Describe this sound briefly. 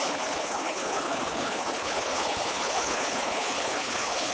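Long freight train of fuel tank wagons rolling past at speed: a steady, loud rushing of steel wheels on rail.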